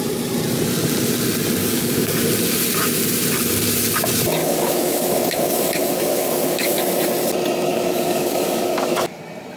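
Strips of bellflower root sizzling as they are stir-fried in a nonstick wok, with a metal spoon stirring and clicking against the pan several times. The sizzle cuts off abruptly about nine and a half seconds in.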